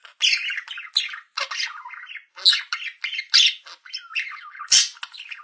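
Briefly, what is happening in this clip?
Budgerigar chattering.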